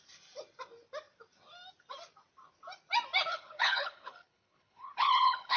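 Six-week-old bhote kukur (Himalayan mastiff-type) puppies barking and yipping at each other in play: scattered small high-pitched yips at first, then two louder bursts of barking, one about midway and one near the end.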